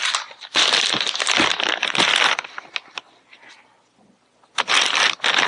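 Plastic poly mailer package crinkling as it is handled. It comes in two spells with a quiet gap of about a second and a half between them.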